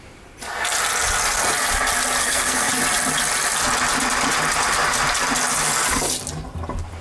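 Kitchen sink tap running while hands are washed under it: the water comes on about half a second in, runs steadily, and is shut off near the end.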